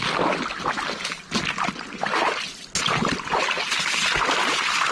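Rubber waders sloshing through shallow marsh water, an irregular run of splashing steps that grows louder from about three seconds in as the walker comes closer.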